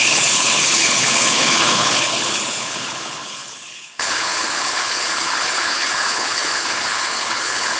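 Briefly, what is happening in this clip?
Drilling machine running, its twist drill cutting bolt holes into a metal valve flange and valve body: a steady machine drone with the hiss and grind of the bit in metal.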